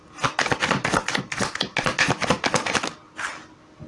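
Tarot cards being shuffled by hand: a quick run of crisp card clicks for about two and a half seconds, then one softer swish as a card is drawn from the deck.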